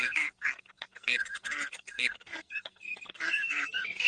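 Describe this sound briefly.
A flock of ducks calling: many short calls overlapping in quick succession, with no pause, over a faint steady hum.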